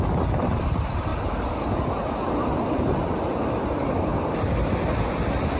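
Pacific Ocean surf breaking and washing onto a sandy beach, a steady rush of waves, with wind buffeting the microphone, most strongly in the first second.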